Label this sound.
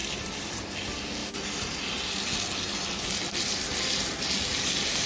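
frying steak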